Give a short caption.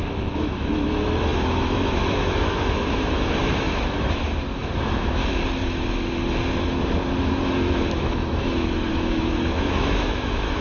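Yamaha Ténéré 700 World Raid's parallel-twin engine running under way.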